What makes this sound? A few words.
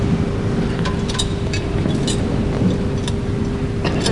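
censer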